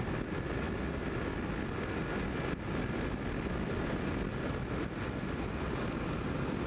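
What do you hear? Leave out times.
Steady wind rush over the microphone of a Honda CG single-cylinder motorcycle cruising at speed on a wet road, with the engine running underneath.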